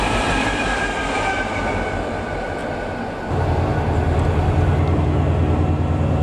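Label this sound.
diesel train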